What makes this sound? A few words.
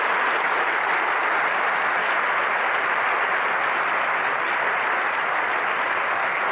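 applause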